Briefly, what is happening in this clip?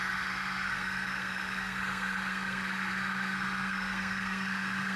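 A steady low hum with a whirring hiss over it, from the pedal-powered e-cycle generator setup while it runs and feeds power through the watt meter.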